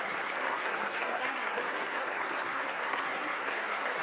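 Concert audience applauding steadily, a dense, even clapping with no let-up.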